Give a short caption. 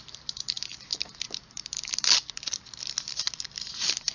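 Foil wrapper of a Disney Lorcana booster pack being crinkled and torn open by hand: continuous crisp crinkling with sharp crackles and several louder rips.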